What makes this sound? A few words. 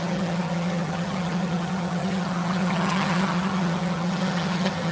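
waves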